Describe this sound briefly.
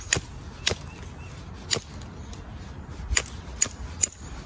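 Copper-tipped billet tapping and striking the edge of a flint biface blade, knocking off small flakes: sharp clicks, some single and some in quick runs.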